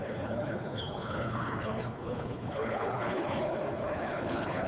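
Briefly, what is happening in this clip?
Rubber dodgeballs bouncing and smacking on a hardwood gym floor, with short high sneaker squeaks and players shouting, all echoing in a large gym hall.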